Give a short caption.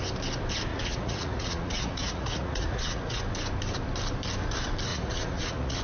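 A glue brush stroking rubber cement onto the edge of a blue foam block.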